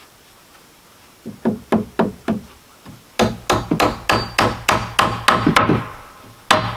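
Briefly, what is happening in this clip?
Hammer striking nails into overhead wooden porch beams: scattered single knocks.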